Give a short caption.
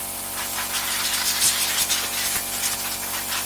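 Vacuum cleaner motor running steadily, sucking up metal grinding dust.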